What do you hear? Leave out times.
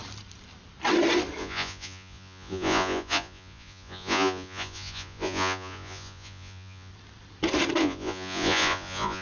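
Handfuls of dry, crumbly soil scattered by hand over a set foothold trap to hide it.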